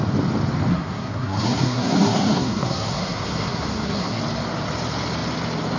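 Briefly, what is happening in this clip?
The 5.2-litre V8 of a 1947 Dodge panel delivery van driving away down the street, its exhaust note growing fainter as it pulls off into the distance.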